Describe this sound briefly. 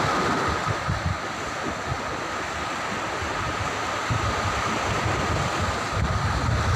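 Small waves washing onto a sandy beach as a steady hiss, with gusts of wind buffeting the microphone in low rumbles now and then. A faint, thin steady high tone sits under it.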